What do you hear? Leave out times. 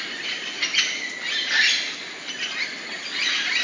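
A dense chorus of tropical rainforest birds calling over one another without a break, many short chirps mixed with squawks and squeals.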